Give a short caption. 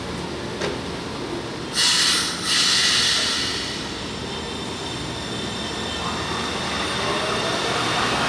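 São Paulo Metro Line 1 train pulling out of the station and passing close by.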